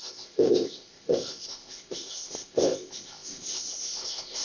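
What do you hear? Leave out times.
Marker pen writing on a whiteboard: a series of faint, short scratchy strokes as letters are drawn.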